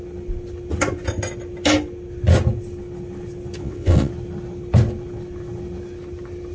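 Kitchen clatter: five knocks and thuds of cookware or cupboards being handled, the last ones heavy and dull, over a steady hum.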